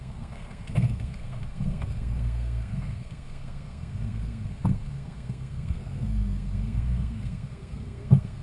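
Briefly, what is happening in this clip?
Toyota Land Cruiser 80-series driving a rough off-road trail: low engine and drivetrain rumble that rises and falls, with scattered knocks and clunks from the bumps.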